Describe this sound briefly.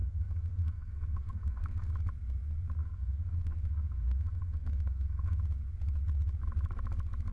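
Toyota 4x4 driving slowly over a rough, muddy trail: a steady low engine and drivetrain rumble, heard muffled from a camera on the hood, with occasional knocks and rattles as it goes over bumps.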